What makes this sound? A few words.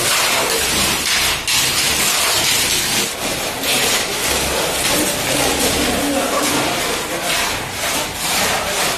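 hoe scraping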